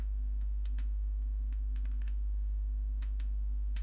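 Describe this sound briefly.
Computer keyboard typing: clusters of separate keystrokes.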